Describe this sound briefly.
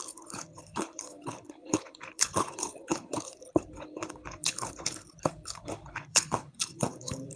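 Close-miked eating of crispy deep-fried catfish (lele krispy): irregular crisp crunching bites and wet chewing, with sharp cracks of the fried skin scattered throughout.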